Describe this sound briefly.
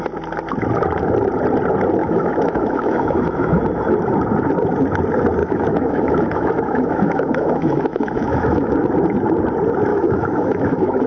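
Steady muffled underwater noise of water and rising air bubbles from divers breathing through surface-supplied hookah air hoses, heard through an underwater camera.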